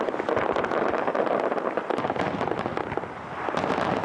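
Aerial fireworks display: a dense run of sharp bangs and crackles from bursting shells. It thins briefly about three seconds in, then builds again.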